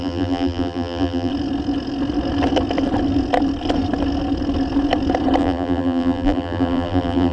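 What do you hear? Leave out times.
Riding noise from a bicycle on a gravel and dirt road, picked up by a camera mounted on the handlebars: a steady hum and low wind rumble on the microphone, with scattered rattles and ticks.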